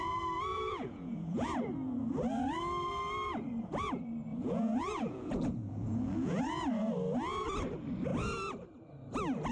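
Brushless motors and props of a 5-inch FPV freestyle quadcopter whining as the throttle is punched and chopped, the pitch swooping up and down over and over with short steady stretches. The sound drops briefly near the end.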